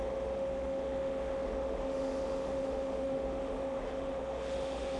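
A steady mechanical hum with a constant mid-pitched whine, unchanging throughout; a faint hiss rises slightly near the end.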